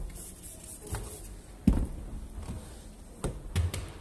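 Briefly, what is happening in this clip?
Squeegee working wet window tint film onto car door glass: scattered light taps and knocks of the tool against the glass and door frame.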